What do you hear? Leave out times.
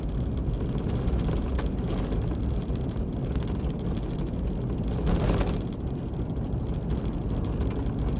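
Steady low rumble of a vehicle driving, with engine and road noise heard from inside the cab.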